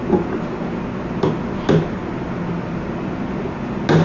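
Sharp clicks and knocks of hand tools against scooter parts as a mechanic works in the engine area, about five in all, the loudest about three and a half seconds in, over steady background noise.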